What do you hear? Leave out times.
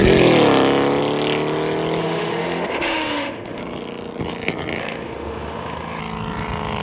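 Straight-piped 1992 C4 Corvette V8, with no catalytic converters or mufflers, revving briefly.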